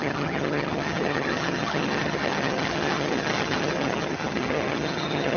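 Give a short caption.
Steady rushing noise of wind buffeting the microphone over the sea.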